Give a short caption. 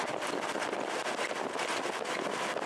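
Steady rush of wind on the microphone of a camera moving alongside a harness race, mixed with a dense patter of trotting horses' hooves and sulky wheels on the dirt track.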